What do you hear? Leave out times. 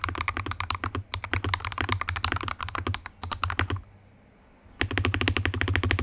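Typing on a CiY Tester 84 mechanical keyboard with lubed KTT Wine Red linear switches and XDA keycaps.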